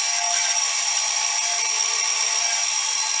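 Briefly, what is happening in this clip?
Vertical milling machine running an end mill through a brass bar held in a vise: a few handling clicks.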